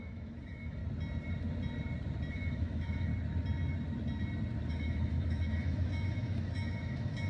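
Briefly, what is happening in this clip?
Norfolk Southern freight train's lead diesel locomotive blowing its air horn in the grade-crossing signal.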